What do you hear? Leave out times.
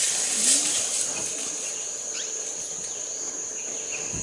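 Sloth bear snuffling as it forages with its snout in dry leaf litter.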